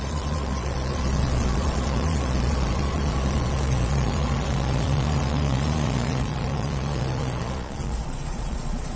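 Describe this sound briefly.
Air-cooled flat-four engine of a VW Beetle running, fed by a Maxpeedingrods aftermarket carburetor whose choke is being checked.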